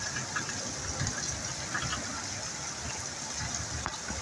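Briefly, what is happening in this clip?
Steady rain falling on wet ground and puddles, an even hiss.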